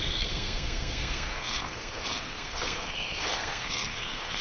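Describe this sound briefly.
Summer insects, crickets or grasshoppers, chirping steadily in a high-pitched chorus with a faint regular pulsing, and a few soft clicks and water sounds.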